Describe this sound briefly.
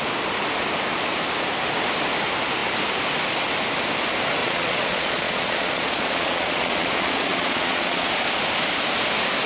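Tad Somphamit waterfall on the Mekong, its rapids rushing over rock ledges.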